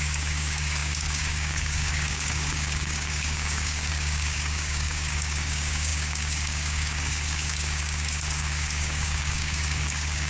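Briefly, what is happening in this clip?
Steady rain falling on muddy ground and puddles, an even, unbroken patter, with a steady low hum underneath.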